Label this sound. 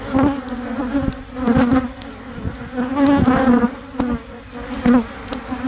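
honeybees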